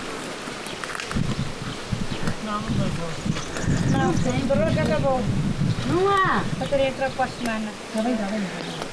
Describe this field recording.
walk through the village with binaural microphones, from time to time manipulating objects. recorded together with Ginte Zulyte. Elke wearing in ear microphones, Ginte listening through headphones.